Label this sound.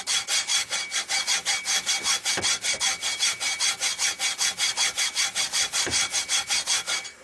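hacksaw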